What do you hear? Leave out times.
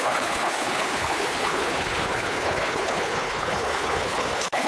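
River rapids rushing over and around boulders: a steady, full rush of white water.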